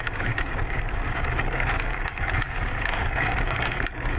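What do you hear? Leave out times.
Mountain bike rolling fast down a dirt and gravel trail, picked up by a camera on the front fork: a loud, steady rumble of tyre and wind with constant rattling and clicking from stones and the bike's parts.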